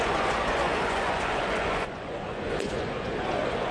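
Ballpark crowd noise, with one sharp pop near the end as a fastball smacks into the catcher's mitt.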